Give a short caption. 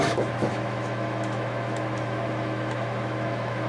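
Light clicks and metallic taps of a soldering iron and metal pick against an LCD module as its old EL backlight strip is desoldered and pried out, over a steady electrical hum.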